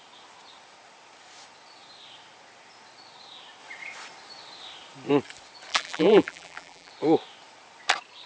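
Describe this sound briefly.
Steady high-pitched insect drone in swamp surroundings.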